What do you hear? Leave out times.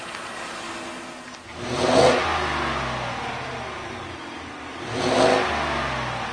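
2021 Ford F-150's 5.0L V8 running through a Flowmaster Outlaw cat-back exhaust with a Super 10 muffler.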